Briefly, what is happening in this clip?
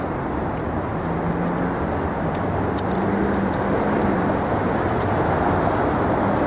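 Steady road traffic on a busy city street.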